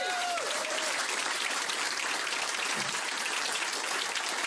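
Audience applauding: steady, dense clapping, with a brief voice heard over it at the very start.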